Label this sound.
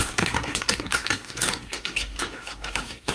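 plastic film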